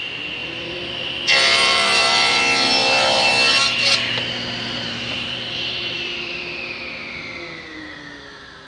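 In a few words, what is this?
table saw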